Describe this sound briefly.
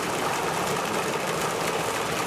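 Heavy hurricane rain falling as a steady hiss.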